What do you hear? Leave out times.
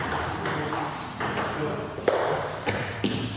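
Table tennis ball clicking off the bats and table during play, with people talking.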